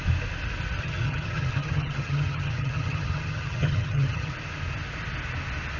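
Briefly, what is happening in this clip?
Jeep driving on a rough off-road trail: a steady low engine and drivetrain rumble, with several sharp thuds as the vehicle jolts over bumps.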